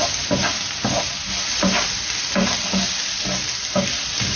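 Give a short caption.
Sliced onions sizzling in oil in a non-stick frying pan as they soften, stirred and pushed around with a wooden spatula. A steady hiss runs throughout, with frequent short scrapes and taps of the spatula against the pan.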